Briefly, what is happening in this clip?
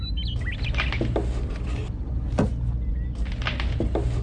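Plastic cherries being plucked off miniature model trees.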